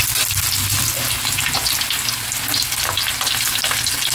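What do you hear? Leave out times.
Breadcrumb-coated eggplant rolls shallow-frying in hot oil, sizzling and crackling steadily, with a few sharper pops and clicks as they are turned with metal tongs.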